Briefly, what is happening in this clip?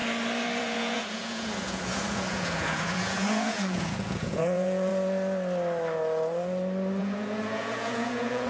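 Rally car engines revving hard through the gears as cars drive a gravel stage, the pitch climbing and dropping sharply again and again at each shift and lift, with a steady hiss of tyres on gravel.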